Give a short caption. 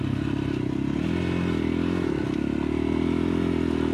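Motorcycle engine running steadily as the dirt bike rides a dirt track.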